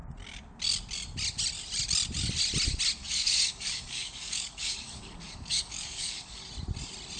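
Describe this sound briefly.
A flock of monk parakeets (Quaker parrots) screeching.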